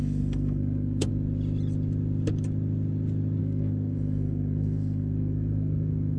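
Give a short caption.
1998 Honda Civic hatchback's engine running, heard from inside the cabin.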